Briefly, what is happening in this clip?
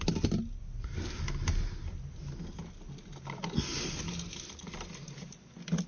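Irregular small clicks and taps of hands working wire strippers, a stripped copper wire and a duplex outlet while the hot wire's loop is fitted to a terminal screw, over a low background rumble.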